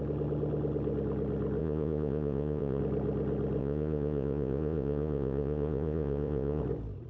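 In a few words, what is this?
car exhaust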